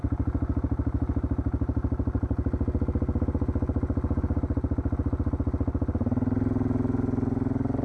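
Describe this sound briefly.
Yamaha four-wheeler (ATV) engine running at low speed.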